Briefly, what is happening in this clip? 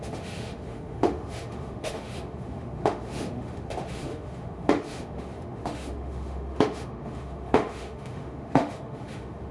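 UGG sheepskin boots tapping and scuffing on a concrete floor.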